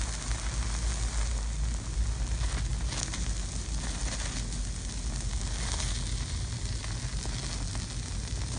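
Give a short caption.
Sulphuric acid sizzling steadily as it chars a McChicken sandwich, the acid dehydrating the bun to black carbon and giving off steam.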